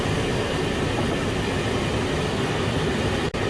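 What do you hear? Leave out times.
Chicken pieces simmering in their own juices in a covered frying pan on medium heat.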